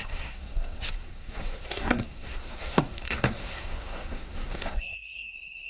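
Scattered footsteps and light knocks. About five seconds in, the room noise drops away and a steady high-pitched mosquito whine begins.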